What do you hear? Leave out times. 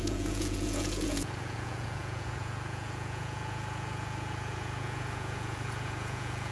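A motor vehicle's engine running steadily with road noise, a low even drone.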